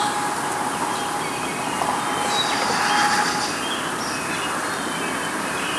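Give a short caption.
Outdoor ambience of many small birds chirping, with short high chirps coming thick and irregular throughout over a steady background hiss.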